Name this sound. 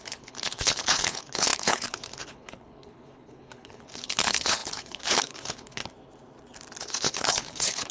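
card pack wrapper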